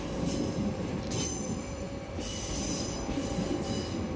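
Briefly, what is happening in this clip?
Electric trains in a station: a commuter electric train passing close along the platform, its wheels rumbling on the rails with a steady high whine.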